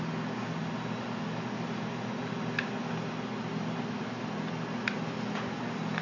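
A steady mechanical hum, like a fan or kitchen appliance, with a few light clicks and taps scattered through, the sharpest a little over halfway through.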